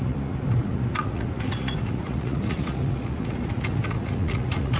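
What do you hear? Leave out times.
Hand screwdriver turning the head-plate screws of an Invacare oxygen-concentrator compressor, with many small clicks and metal ticks of bit and screws, over a steady low hum.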